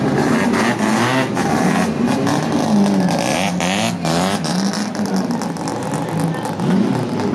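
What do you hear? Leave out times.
Nissan 510 Bluebird race car's engine revved again and again, its pitch climbing and falling, with many sharp cracks from the exhaust.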